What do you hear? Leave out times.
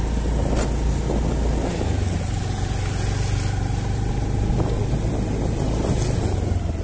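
Motor scooter's engine running steadily while riding over a rough dirt road: a continuous low drone with a thin steady whine above it.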